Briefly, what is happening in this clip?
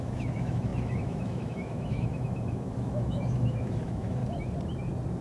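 Small birds chirping in short, frequent calls over a steady low hum, which is the loudest sound throughout.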